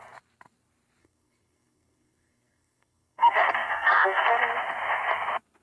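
Fire dispatch radio voice traffic over narrowband FM from the speaker of a Uniden BCD436HP handheld scanner, thin and tinny. One transmission ends just after the start, the squelch holds the audio completely silent for about three seconds, and another short transmission comes in about three and a half seconds in and cuts off about two seconds later.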